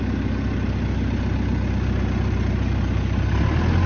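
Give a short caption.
Fermec 860 backhoe loader's turbo diesel engine idling.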